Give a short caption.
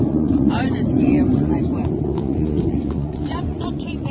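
Shod hooves of a walking horse clicking irregularly on concrete, over a steady low rumble.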